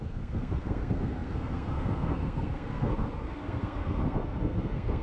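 Wind rushing over the microphone of an electric bike rider moving at speed, a loud uneven rumble with no clear motor tone.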